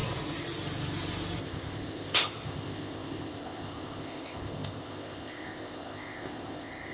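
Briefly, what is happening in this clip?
Steel tools clinking against a crankshaft clamped in a lathe chuck during setup.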